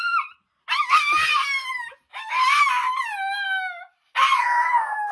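Small dog howling in long, high calls, three in a row after the tail of an earlier one, each falling in pitch at its end.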